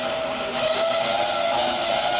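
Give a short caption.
Porter-Cable portable band saw cutting through a steel box column, its motor whining steadily over the rasp of the blade in the steel.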